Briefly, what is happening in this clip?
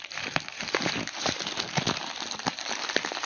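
Plastic courier mailer bag crinkling and crackling as hands pull and tear at it to get it open, a dense run of sharp irregular crackles.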